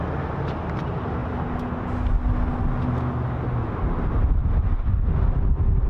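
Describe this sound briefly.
A motor vehicle engine running steadily, a low rumble with some wind on the microphone.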